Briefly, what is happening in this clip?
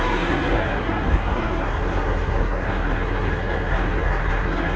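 Diesel engine of a heavy rotator tow truck running steadily to drive the boom's hydraulics as it lifts a trailer, with a faint wavering high whine above the engine.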